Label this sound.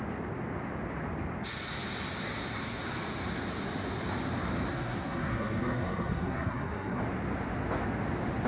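subway train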